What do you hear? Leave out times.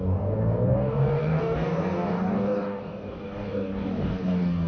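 BMW E46 M3's S54 straight-six driving up under throttle.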